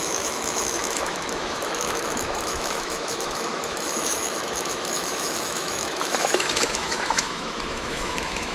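Spinning reel being cranked to reel in a hooked trout: a fine, ratcheting whir that comes and goes, with a few sharper clicks about six and a half seconds in.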